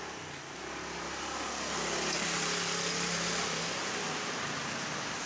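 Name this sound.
motor vehicle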